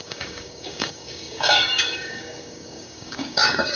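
Stainless steel lid clanking on a steel pan with a short metallic ring, once about one and a half seconds in and again near the end, the second time loudest. There is a lighter click about a second in.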